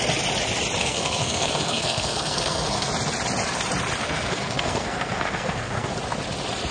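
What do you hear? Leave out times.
Water fountain splashing and trickling steadily.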